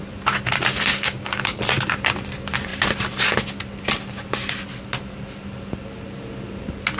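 Glossy comic book pages being turned and handled, a run of crisp paper crackles and rustles for about five seconds, then a shorter rustle near the end.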